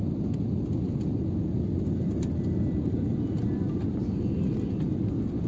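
Steady low rumble of engine and airflow noise heard inside the cabin of an Airbus A320-family airliner during landing, from short final onto the runway.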